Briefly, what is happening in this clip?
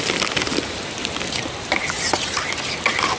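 Camp cooking over a burning wood twig stove: the fire crackles while a spatula scrapes and taps against a metal pot.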